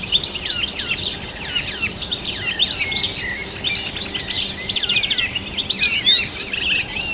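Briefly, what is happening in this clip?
European goldfinch singing: a rapid, high twittering of many short notes in long bursts with brief pauses, among other birdsong.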